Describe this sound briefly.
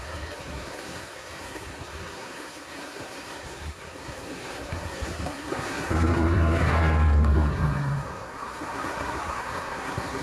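River water swirling and rushing in a whirlpool, with wind on the microphone.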